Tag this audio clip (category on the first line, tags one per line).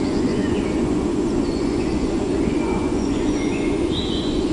Soundscapes > Nature
nature
weather-data